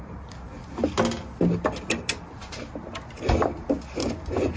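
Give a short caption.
Plastic welding-wire spool being handled on the spindle of a MIG welder's wire-feed compartment.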